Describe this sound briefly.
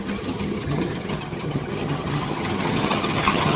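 Märklin H0 model trains running on the layout's metal track.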